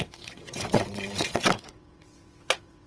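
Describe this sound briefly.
A tangle of cables with plastic plugs and adapters clattering and clicking as they are handled and dropped back into a cardboard box.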